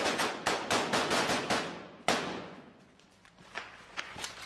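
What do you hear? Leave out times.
Close automatic gunfire: four long bursts of rapid shots, separated by short lulls.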